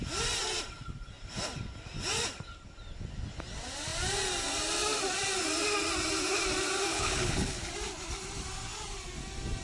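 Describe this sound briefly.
Brushless motors and propellers of a 7-inch FPV quadcopter whining.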